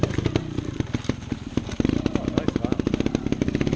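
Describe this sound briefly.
Trials motorcycle engine working through a rocky section.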